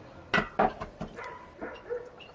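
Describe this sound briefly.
Food-preparation handling sounds: scattered taps and clinks of utensils against bowls and a pot.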